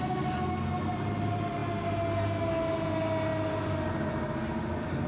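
Fire engine siren sounding one long tone that slowly falls in pitch, over the low rumble of the truck's engine as it pulls away.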